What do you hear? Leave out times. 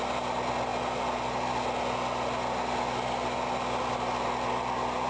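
Madpatcher jet-injection pothole patcher running steadily: its blower forces a constant rush of air, bitumen emulsion and crushed stone through the hand-held hose into a pothole, over a steady engine hum.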